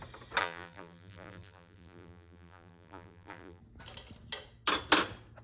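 Light metallic clicks and taps of hand tools working on the valvetrain during a valve lash adjustment, with two sharper knocks about four and a half seconds in.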